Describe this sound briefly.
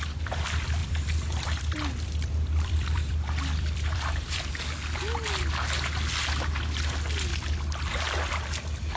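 Feet splashing through shallow water in an irregular run of wading steps, over a steady low hum.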